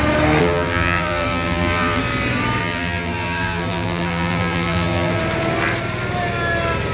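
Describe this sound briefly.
Radio-controlled model helicopter with a nitro glow engine, YS-powered, flying aerobatics. The engine and rotor pitch keep rising and falling through the manoeuvres.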